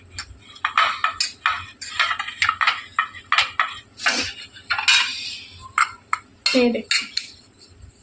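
Fingers rubbing oil over aluminium idli-stand plates: a run of short, light scrapes and taps on the thin metal, a few a second.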